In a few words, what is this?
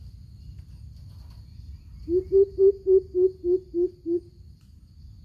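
coucal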